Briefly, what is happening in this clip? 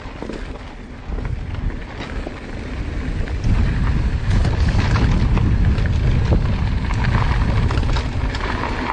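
Wind rushing over the microphone of a mountain bike's handlebar or chest camera on a fast descent, with the rumble of knobby tyres rolling over dry dirt and rock and scattered small clicks and knocks from the bike.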